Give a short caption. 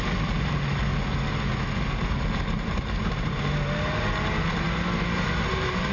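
Race car engine at high revs heard through an onboard camera, its note rising and falling under heavy wind rush on the microphone.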